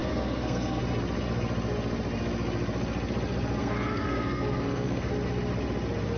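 Front-loader farm tractor's engine running steadily while being driven.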